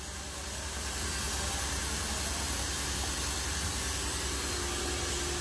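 Steady, loud drone of a running factory machine motor, with a steady hum joining about three seconds in.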